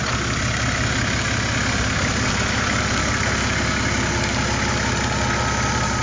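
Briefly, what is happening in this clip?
Nissan Patrol GU turbo-diesel engine idling steadily while the vehicle sits flexed up on a tyre.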